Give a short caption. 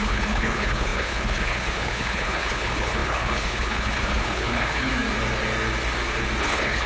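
Steady low mechanical hum of room machinery, with faint voices in the background.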